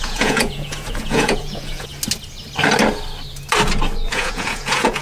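Rust-seized water pump on a 1978 Datsun engine being forced back and forth with pliers. It gives irregular grinding, creaking clicks from rust binding inside the pump, with one sharp snap a little under three and a half seconds in as it breaks free.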